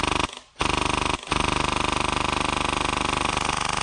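Airsoft rifle firing full auto, a fast, even rattle of BBs striking a clear plastic riot shield. There are three bursts: two short ones in the first second and a half, then a long one that cuts off sharply near the end.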